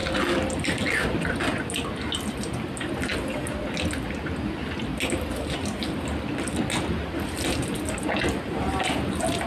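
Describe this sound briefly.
Close-up eating sounds: wet chewing and lip smacks as chicken biryani is eaten by hand, with squelchy mixing of rice and gravy. The sound is a run of irregular short wet clicks.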